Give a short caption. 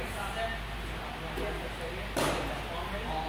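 Children's kicks and strikes smacking a hand-held martial-arts target: about eight sharp hits at uneven intervals, with children's voices in the background.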